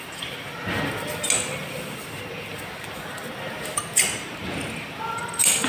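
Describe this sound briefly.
Scissors snipping small cuts into the edge of a piece of cloth: about five faint, sharp snips at irregular intervals.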